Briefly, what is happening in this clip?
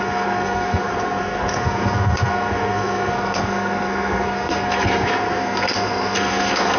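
Steady mechanical whirring hum of a camcorder's own tape drive, with a few faint clicks scattered through it.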